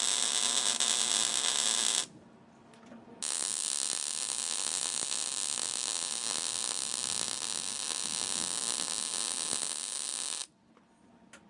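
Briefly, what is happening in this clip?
Electric arc welding on steel: the arc's steady hiss as a weld bead is laid.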